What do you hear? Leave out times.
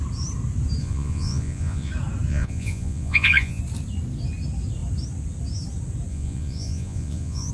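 Bulbul nestlings' begging calls.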